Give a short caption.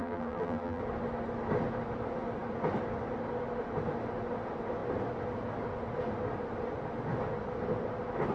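Running sound inside the motor car of a JR East E131-600 series electric train travelling at a steady speed. A steady rolling noise carries an even hum, with occasional clicks of the wheels passing over rail joints.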